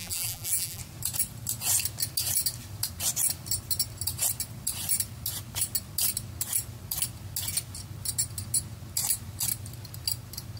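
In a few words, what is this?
vegetable peeler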